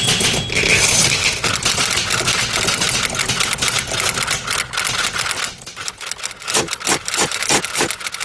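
Manual typewriter being typed on: a fast, dense clatter of typebar strikes. About five and a half seconds in it briefly thins, then comes a handful of separate, heavier strikes before the clatter picks up again.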